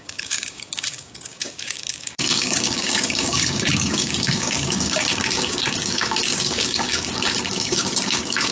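Water running from a bamboo pipe spout into a stone basin, a steady splashing trickle with drips, which starts abruptly about two seconds in after a few light clicks and rustles. A brief louder sound near the end.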